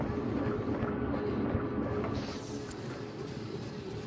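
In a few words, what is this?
treadmill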